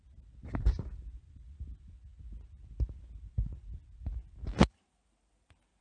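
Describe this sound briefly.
Handling noise from a handheld tablet as it is moved: a run of dull knocks and thumps, about eight in all.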